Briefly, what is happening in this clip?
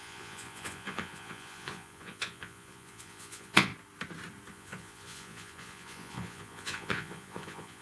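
Small model kit parts being handled and hooked together by hand: scattered light clicks and taps.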